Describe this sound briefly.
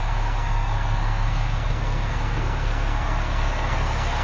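Heavy diesel engine of a 2007 International 8600 semi tractor idling steadily, growing slowly louder.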